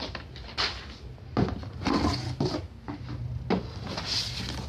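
Hands handling things in a cardboard printer box: rustling of paper and plastic with a few sharp knocks and taps, the loudest about two seconds in.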